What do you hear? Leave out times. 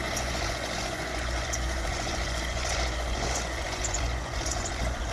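Belarus 825 tractor's diesel engine running steadily under load while pulling a disc plough through the soil.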